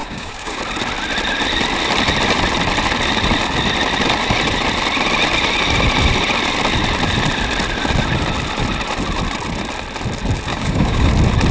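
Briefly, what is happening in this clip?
Onboard sound of a small 4x4 electric RC car driving: a whining motor and gears over a steady rushing noise, the whine rising and falling in pitch with the throttle.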